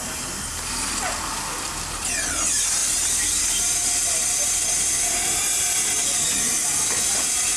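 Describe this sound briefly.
A 1921 Kerr Stuart narrow-gauge steam tank locomotive standing ready to depart, hissing steam.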